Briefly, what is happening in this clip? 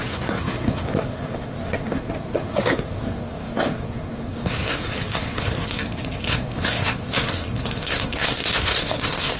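Trading-card packaging handled by hand: a cardboard box being opened and foil card packs crinkling, in scattered rustles and tearing sounds.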